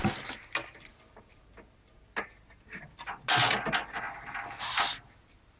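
Mains power cable's plug being handled and pushed into the charging socket of a homemade self-balancing scooter: a few knocks near the start, scattered clicks, then a scraping rub lasting over a second about three and a half seconds in as the plug is seated.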